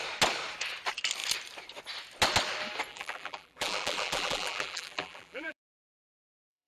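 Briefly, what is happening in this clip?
Rapid pistol shots fired from a red-dot-sighted handgun, about fifteen in all, many in quick pairs with short pauses between strings.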